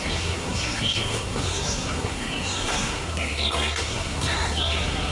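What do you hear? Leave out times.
Outdoor ambience: many small birds chirping and calling in short notes, over a steady low rumble.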